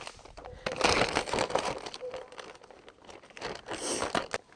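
Clear plastic bag around bare-root roses crinkling as it is pulled open and handled, in irregular bursts that are loudest about a second in and again near four seconds.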